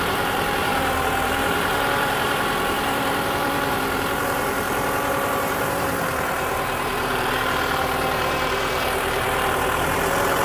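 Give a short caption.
Farm tractor's diesel engine running steadily under way.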